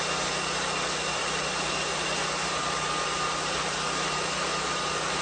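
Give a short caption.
Lucas swingblade sawmill's engine running steadily at an even pitch.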